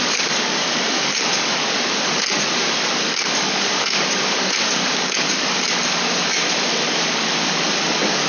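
Scissors snipping through red paper: sharp snips about once a second at first, then quicker paired snips, which stop a couple of seconds before the end.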